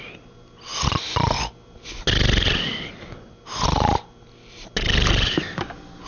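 Person snoring in two slow cycles: each breath in is a loud, rough snore and each breath out a longer hiss.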